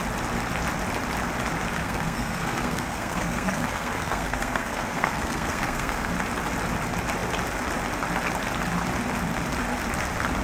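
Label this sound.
rain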